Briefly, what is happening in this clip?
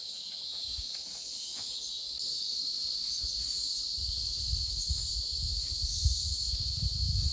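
Steady, high-pitched insect chorus with a slight pulsing.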